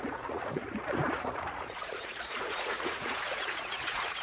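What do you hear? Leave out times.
River water running over shallows: a continuous rush with small gurgles.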